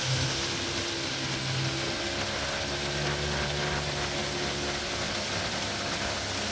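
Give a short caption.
Small fishing boat's engine running under way, a steady note over the hiss of wind and water.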